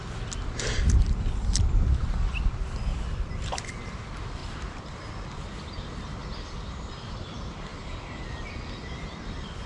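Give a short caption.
Riverside ambience.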